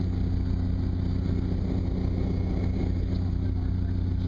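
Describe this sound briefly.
Robinson R44 Raven II helicopter running steadily, its engine and rotor making a loud, deep drone.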